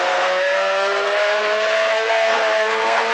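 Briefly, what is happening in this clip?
Four-cylinder Mini-Stock race car engine heard from inside the car at racing speed.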